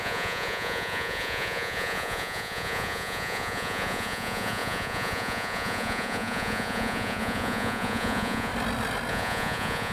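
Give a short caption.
Diesel engine of an intercity bus running steadily close by.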